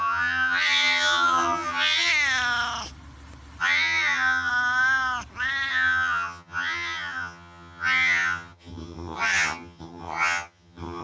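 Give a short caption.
Siamese cat meowing over and over, loud yowling calls that rise and fall in pitch, one after another with short gaps, several drawn out into longer wails.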